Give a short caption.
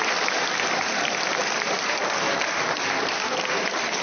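Audience applauding steadily, many people clapping at once, with a few scattered voices in the crowd.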